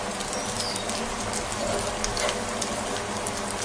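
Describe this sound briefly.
Pressure-cooked taro pieces deep-frying in hot oil in a kadai, a steady sizzle.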